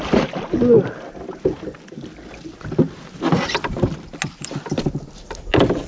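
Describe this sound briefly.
Irregular knocks and bumps on a wooden boat's hull and the gear inside it, with short bursts of water splashing as a hooked fish is brought to the landing net.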